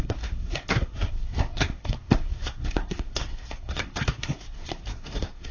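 A deck of tarot cards shuffled by hand: a quick, irregular run of card slaps and riffles that grows fainter near the end.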